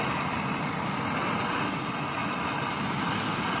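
Handheld gas torch flame hissing steadily as it heats a copper sheet.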